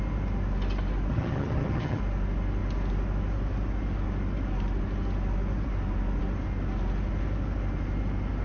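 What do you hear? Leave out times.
Tractor engine running steadily while it drives the hydraulics of a self-built forestry crane wagon as the loader boom swings out and the grapple lowers.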